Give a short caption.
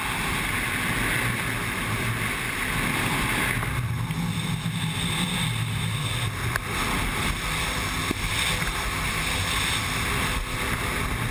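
Speedboat running at speed on open water: a steady engine drone mixed with rushing water from the hull and wake, and wind buffeting the microphone.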